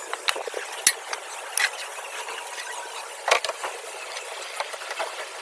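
A few scattered sharp clicks and taps of a screwdriver and screw on a painted steel rail over a faint hiss. The loudest, sharpest click comes about a second in.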